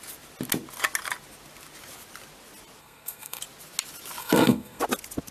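Handling noise from a plastic Brinno time-lapse camera: scattered light clicks and taps as it is turned over in the hands to get at the battery compartment, and a louder knock about four seconds in as it is set down on the table.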